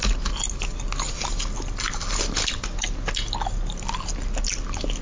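Close-miked unwrapping of a stick of Extra bubble gum: the paper-and-foil wrapper crinkles and tears in small sharp clicks, with a couple of louder snaps near the middle, mixed with gum chewing.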